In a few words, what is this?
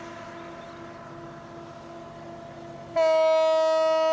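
locomotive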